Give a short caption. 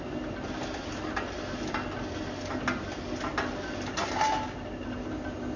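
Steady hum of workshop machinery, broken by scattered sharp metallic knocks and clanks of sheet-steel parts.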